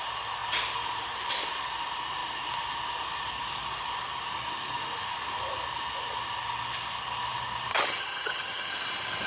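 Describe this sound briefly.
Lighting a fire in a perforated metal fire box: a few short sharp clicks and handling noises as kindling is worked.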